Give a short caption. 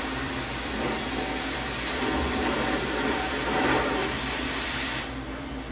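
Plasma cutter cutting a slot in a steel tube.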